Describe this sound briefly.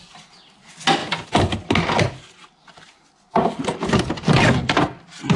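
Plastic engine-bay cowl trim pieces being unclipped and lifted out by hand, giving two bouts of clattering knocks and thunks with light rustling between.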